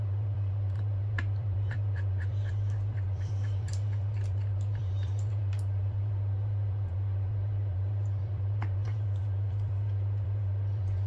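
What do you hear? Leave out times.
A loud, steady low hum, with faint clicks and light taps from a small screwdriver and other repair tools working on an opened iPad's frame.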